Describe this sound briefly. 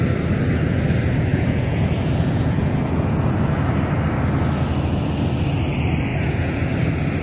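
Satnam self-propelled combine harvester running steadily.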